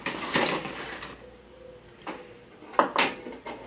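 Plastic packaging and small toy robots being handled and set down on a wooden table: a few scattered clicks and knocks, the loudest about three seconds in.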